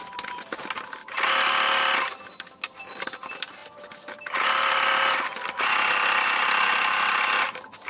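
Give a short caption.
Singer Quantum Stylist 9960 sewing machine stitching a straight seam through thick fabric, its motor whining steadily.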